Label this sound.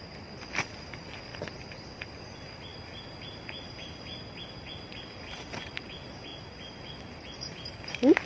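fishing bell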